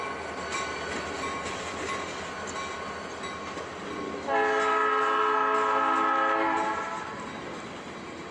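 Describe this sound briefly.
Norfolk Southern diesel locomotive blowing its air horn in the grade-crossing signal (long, long, short, long) over the rumble of the engine and wheels on the rails. The train sound fades as the locomotive moves away.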